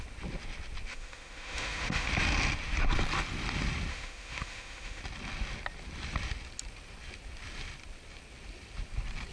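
Choppy water slapping against a small boat's hull, loudest about one to three and a half seconds in, with a few sharp knocks.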